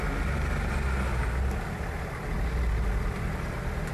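Off-road 4x4 SUV's engine running at low revs as it crawls over a muddy forest rut: a steady low rumble that eases off briefly around the middle.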